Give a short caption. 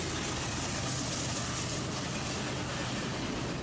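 Norfolk Southern freight train's air horn sounding two blasts of a multi-note chord.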